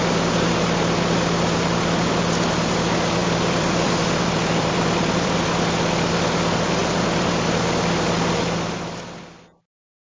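YESS compact street sweeper running while standing still: a steady engine and fan noise with a constant low hum, which fades out near the end.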